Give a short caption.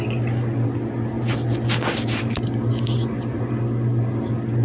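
Hands rubbing masala marinade into a whole raw chicken.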